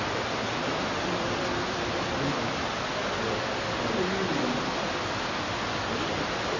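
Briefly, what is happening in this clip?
Steady rushing room noise in a large church, with indistinct voices murmuring faintly underneath.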